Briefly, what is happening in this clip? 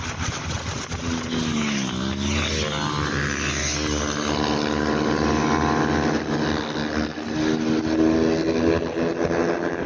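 Wind rushing over the microphone on a moving motorcycle.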